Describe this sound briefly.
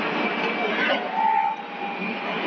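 Corn curl snack extrusion line running.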